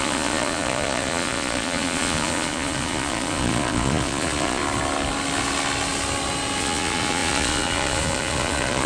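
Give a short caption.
Electric radio-controlled model helicopter flying, its main rotor and electric motor running at constant speed with a steady pitched whine over a whooshing rotor wash.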